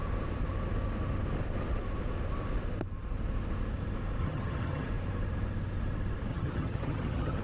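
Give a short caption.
Motorcycle on the move at steady speed: continuous wind rush on the microphone over engine and road noise.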